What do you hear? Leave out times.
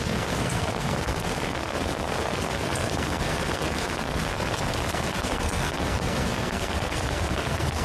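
Steady rain falling on a city street, a continuous hiss sprinkled with many small drop ticks.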